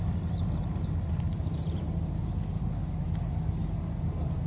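Outdoor ambience in tall grass: a steady low rumble under a constant high-pitched drone, with a few faint short chirps.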